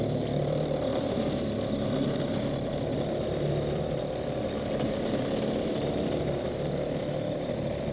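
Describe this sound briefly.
Outboard motor running steadily with the boat under way.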